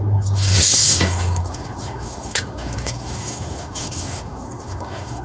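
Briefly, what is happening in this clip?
Rubbing and scraping at a car door as a tape measure blade is worked into the door gap.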